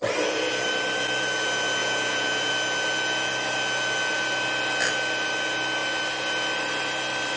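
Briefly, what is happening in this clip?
Small homemade mini wood lathe's electric motor running steadily while turning a wheel of hard sonokeling rosewood.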